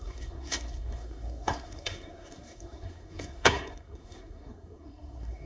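A bowie knife being drawn from its leather sheath and handled on a kitchen countertop: a handful of sharp clicks and knocks, the loudest a little under three and a half seconds in, over a low rumble.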